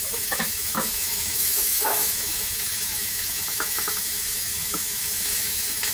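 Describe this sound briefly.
Raw mango pieces sizzling in hot oil in a small metal wok, with scattered clicks and scrapes of a metal spatula against the pan as they are stirred.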